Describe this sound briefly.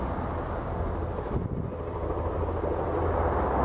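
Boeing RC-135W Rivet Joint's four turbofan engines on landing approach.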